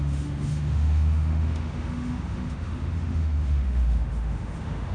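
Low rumble of a vehicle engine, swelling twice and easing off.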